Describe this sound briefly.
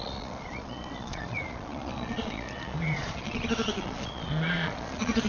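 Zwartbles sheep bleating several times at intervals.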